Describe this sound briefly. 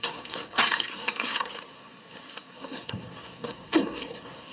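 Split firewood logs knocking and clattering as they are handled and stacked into the steel firebox of a wood-fired barbecue smoker. Several sharp knocks.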